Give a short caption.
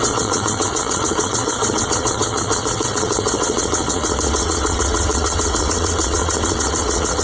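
Elmer's #2 model engine running on compressed air, its exhaust puffing and its parts clicking in a rapid, even rhythm.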